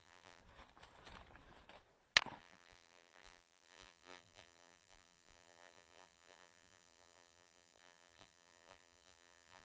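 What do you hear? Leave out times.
Footsteps of a runner through forest undergrowth, dry twigs and leaves crackling underfoot.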